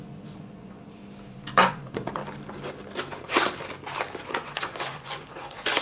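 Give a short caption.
Cardboard mailer box being worked open by hand.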